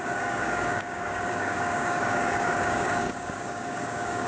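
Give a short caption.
Steady hum of furnace-room machinery carrying several constant tones; the level drops sharply several times and builds back up after each drop.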